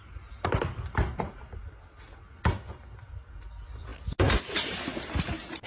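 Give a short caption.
A handful of sharp knocks and thuds.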